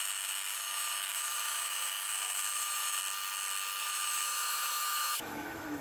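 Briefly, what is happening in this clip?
Metal lathe spindle spinning a single-point fly cutter that cuts a bevel gear tooth: a steady high-pitched whine with cutting noise.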